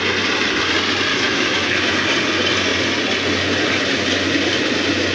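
Rice combine harvester's engine running steadily, a constant low hum under an even hiss.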